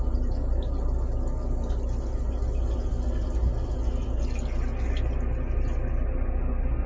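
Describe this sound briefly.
Stainless steel railcar toilet flushing.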